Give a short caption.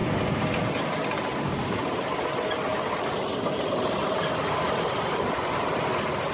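John Deere combine harvester running: a loud, steady drone of engine and machinery, with a few steady whining tones held through it.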